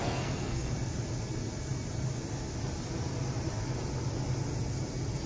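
Steady low hum and hiss of a CNC vertical machining centre idling, its spindle not cutting. Right at the start a short, loud burst of noise fades away within about half a second.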